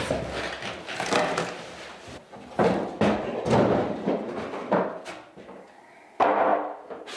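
Unpacking noise: a benchtop oscillating edge belt/spindle sander and its cardboard box being shifted and set down, making a series of knocks and thumps, with the loudest, sudden thump near the end.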